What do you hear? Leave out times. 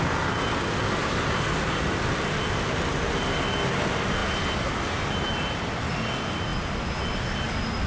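Steady city road traffic: cars and buses going by on a multi-lane road, a continuous low rumble. Through it runs a faint high beep, repeated evenly for most of the time.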